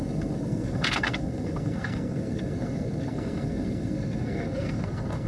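Steady low rumble of an airliner heard from inside its cabin, with a faint steady hum over it and a short burst of noise about a second in.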